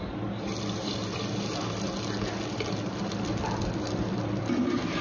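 Cooking oil poured from a steel ladle into a heated clay handi, hissing steadily with fine crackles from about half a second in.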